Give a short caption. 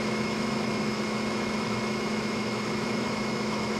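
Steady hum with a few constant tones over a faint even hiss: the aquaponics sculpture's water pump running, with water trickling through the clay-ball planters.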